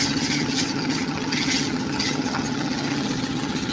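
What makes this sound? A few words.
engine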